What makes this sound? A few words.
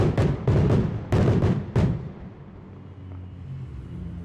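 fireworks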